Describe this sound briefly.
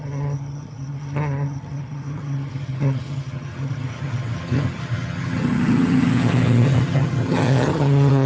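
Small hatchback rally car at full throttle on a special stage, its engine note climbing and dropping again and again with gear changes as it approaches, passes and pulls away.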